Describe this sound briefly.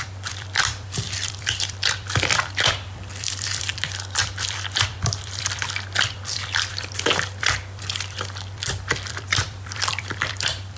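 Red slime mixed with foam beads being squeezed, poked and kneaded by hand in a glass dish.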